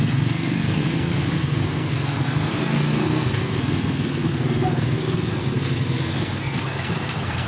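Yamada 7 HP single-cylinder engine for a one-bagger concrete mixer running steadily on its first break-in run, its level easing slightly near the end.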